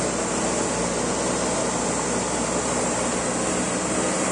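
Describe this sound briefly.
JCB 3DX backhoe loader's diesel engine working under load as the front bucket pushes soil, its revs shifting up and down.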